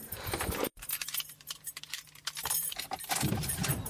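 A key ring with a remote car key jangles and clinks as the driver's door of a Mazda BT-50 ute is opened and the driver climbs in, with clicks and knocks of handling. About a second in the sound cuts off suddenly, then picks up again inside the cab.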